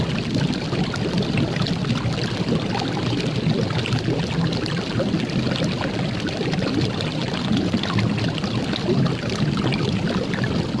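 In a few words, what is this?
water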